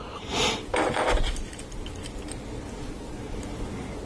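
Small plastic LEGO Technic parts clicking and clattering in the hands as they are handled and pushed together: a few sharp clicks in the first second or so, then quieter handling over a low steady rumble.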